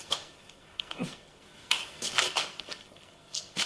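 A few short, sharp clicks and knocks, about six spread irregularly, as a lever or part on an old cast-iron electric machine is handled and moved; the machine's motor is not running.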